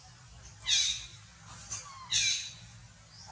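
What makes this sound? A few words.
monkey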